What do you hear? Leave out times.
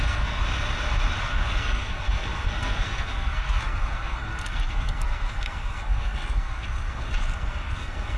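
Wind buffeting the microphone of a camera on a moving road bike: a steady low rumble, with the hiss of the tyres rolling on asphalt.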